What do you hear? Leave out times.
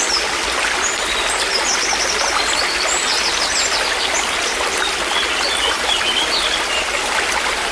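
Steady rushing noise like running water from a stream, with faint high chirps now and then.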